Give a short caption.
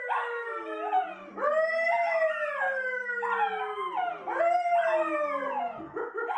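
A man and a brown poodle howling together: a string of overlapping howls, each sliding down in pitch.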